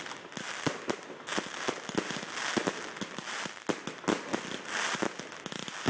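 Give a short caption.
Fireworks going off overhead at close range.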